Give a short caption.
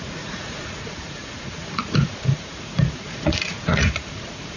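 Sparse, faint clicks and soft handling noises from hand-sewing: a needle and thread drawn through velvet stretched over a CD.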